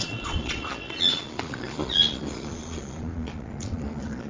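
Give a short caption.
Close-miked eating sounds: a person chewing rice and fish with the mouth closed.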